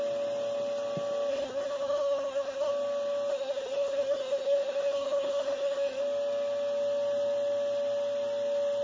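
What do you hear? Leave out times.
Vacuum cleaner running steadily, a constant whining hum on one unchanging pitch.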